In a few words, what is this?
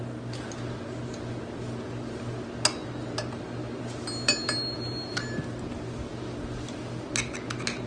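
metal parts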